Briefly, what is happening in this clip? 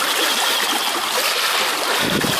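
Shallow river current running steadily over gravel and breaking around a wading angler's legs.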